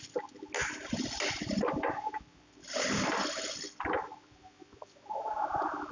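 Fabric rustling and sliding on a sewing table as it is folded and arranged under the presser foot of an industrial sewing machine. A few small clicks and scrapes come first, then a longer rustle that swells and fades about two and a half seconds in.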